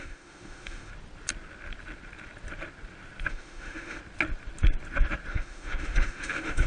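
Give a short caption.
Footsteps of a runner moving through forest undergrowth, with leaves and twigs crackling and rustling underfoot and against the body.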